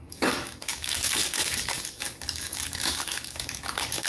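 Foil wrapper of a Pokémon Sword and Shield booster pack crinkling and crackling as hands work at tearing it open, a busy run of sharp crackles that is loudest near the end.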